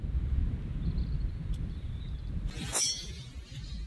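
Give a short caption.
A driver's metal head striking a golf ball off the tee.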